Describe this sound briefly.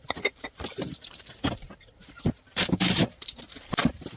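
Hand tools and metal engine parts clinking, knocking and scraping in an irregular run of short sounds, as carburetors and fittings are worked off a two-stroke snowmobile engine.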